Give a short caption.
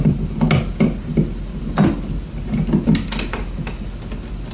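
Screwdriver clicking and scraping against the screws of a solid brass switch plate as they are driven in.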